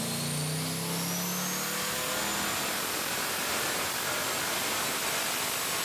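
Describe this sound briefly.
406 cu in LS Next V8 with twin Garrett GTX42/94R turbochargers making a dyno pull.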